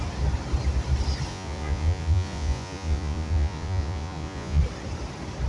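Car driving slowly through a flooded road, heard from inside the cabin: an uneven low rumble with a steady hiss above it.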